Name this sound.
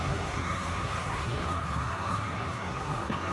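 hair clipper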